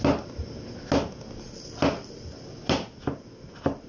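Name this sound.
knife chopping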